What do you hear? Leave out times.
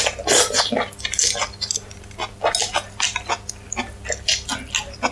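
Close-miked eating of noodle soup.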